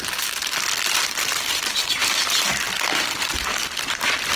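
Plastic bag crinkling as hands dig into it and unwrap an item, with one louder crackle about three seconds in.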